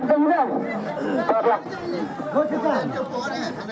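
Several people talking over each other in a crowd.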